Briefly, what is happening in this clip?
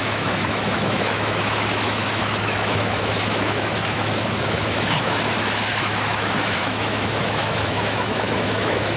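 Water rushing and splashing along a moving boat's bow in its bow wave, with wind buffeting the microphone and a steady low hum underneath.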